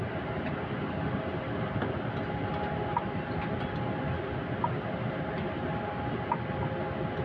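Steady machine noise, with two faint steady hums over it and a soft tick every second and a half or so.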